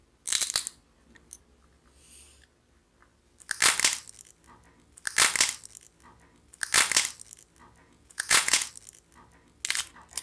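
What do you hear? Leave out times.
Dried clay shaped as a bread bun being squeezed and torn apart by hand: its crust and fluffy white inside crack with crisp crackling and tearing. A few spaced cracks come first.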